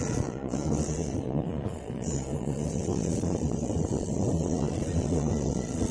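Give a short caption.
Running noise of a passenger express train heard from an open coach doorway: a steady rumble of wheels on rail mixed with wind rush.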